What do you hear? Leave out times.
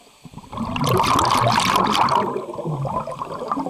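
Scuba diver breathing underwater through a regulator.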